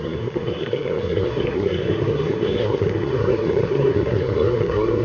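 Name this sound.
diesel locomotive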